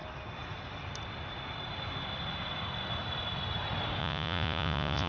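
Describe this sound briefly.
Boeing 777-300ER with its GE90 turbofans landing.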